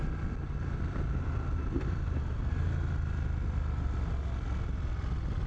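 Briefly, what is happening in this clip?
Moto Guzzi motorcycle engine running steadily under way on a mountain climb, heard from the bike with wind rushing over the microphone.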